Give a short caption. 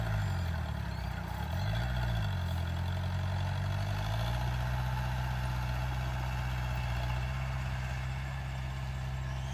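Diesel engine of a small crawler bulldozer running steadily while pushing soil.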